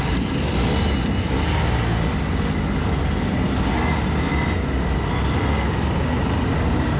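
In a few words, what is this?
kart engine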